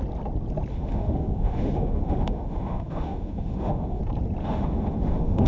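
Wind buffeting the microphone over choppy water lapping against a low layout boat, a loud, steady rumble. Near the end it swells, with a couple of sharp cracks.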